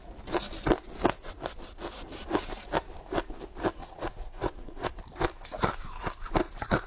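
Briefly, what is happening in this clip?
Close-miked chewing of finely shaved ice, a fast, continuous stream of crisp crunches. A metal spoon scrapes and scoops ice from a steel blender jug at times.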